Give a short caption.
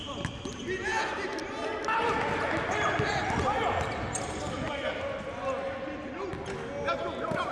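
Basketballs bouncing on a hardwood court during practice drills, a run of sharp, irregular thuds, with players' voices calling out over them.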